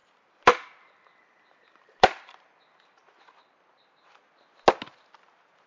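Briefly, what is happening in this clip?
Wood being chopped by hand.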